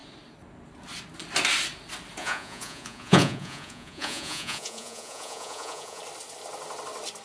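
Steel hammer head rubbed back and forth on a sheet of sandpaper: a run of irregular rasping strokes, with one sharp knock a little under three and a half seconds in, then softer, steadier rubbing.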